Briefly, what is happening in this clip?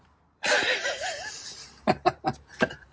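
A man laughs briefly, with a wavering pitch.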